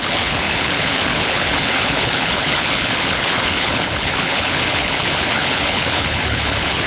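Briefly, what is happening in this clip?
Heavy rain hitting a car's windshield and roof, heard from inside the car: a loud, steady hiss.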